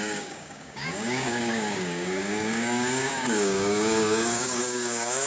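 Suzuki RM 125 two-stroke motocross bike's single-cylinder engine revving hard as it is ridden, the revs climbing sharply about half a second in and then rising and falling repeatedly. It gets louder as the bike passes close near the end.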